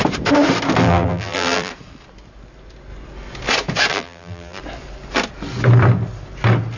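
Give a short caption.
A series of knocks and hollow thumps as a boat's deck hatch lid is handled and opened, mixed with footsteps on wooden deck boards.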